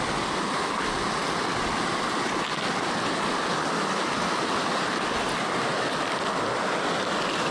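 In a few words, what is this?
stream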